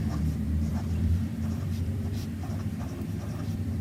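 A pen writing on lined notebook paper: faint, scattered scratching strokes as digits are written out.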